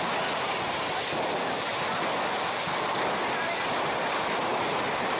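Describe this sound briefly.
Festival rockets fired in large numbers along a street, a continuous rushing hiss and crackle with several whistles gliding down in pitch, over the voices of a crowd.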